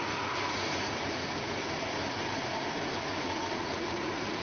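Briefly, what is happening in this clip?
CNC lathe turning a steel camshaft: steady machine running and cutting noise, with a high whine that comes and goes.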